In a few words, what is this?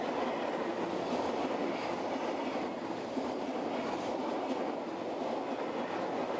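freight train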